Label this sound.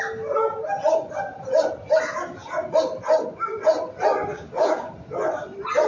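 dog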